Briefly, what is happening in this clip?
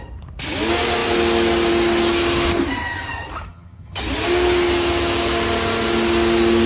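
Pressure washer running and spraying water onto floor tiles, a steady motor hum under a hiss of spray.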